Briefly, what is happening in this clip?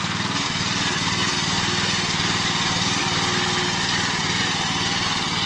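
Small engine of a walk-behind rice transplanter running steadily as the machine plants, growing fainter as it moves away.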